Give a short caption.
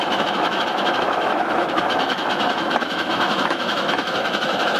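Maxitrak Alice Quarry Hunslet miniature live-steam locomotive running along the track at speed: a steady, fast mechanical clatter of the engine and its wheels on the rails.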